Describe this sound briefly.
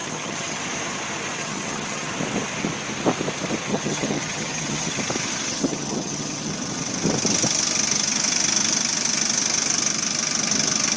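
Hyster forklift's diesel engine running steadily.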